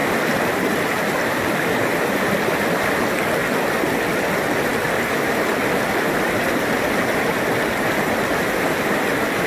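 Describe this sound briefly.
Shallow creek running over rocks and stones: a steady, even rush of water.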